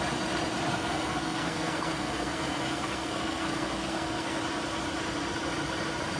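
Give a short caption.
Arpeco slitter rewinder running, its drive giving a steady mechanical hum with a constant whine.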